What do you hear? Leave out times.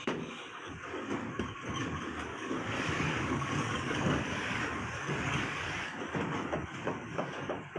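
Stiff leather rustling and scraping as a leather welding glove is worked over a metal rod to turn it right side out.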